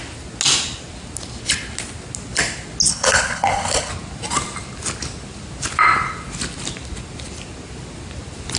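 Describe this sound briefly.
Clear red slime handled by hand: pulled from its plastic cup, stretched and pressed into a glass bowl, making scattered sticky pops and clicks.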